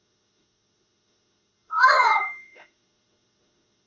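A single short animal call, about half a second long, about halfway through, its pitch rising and then falling.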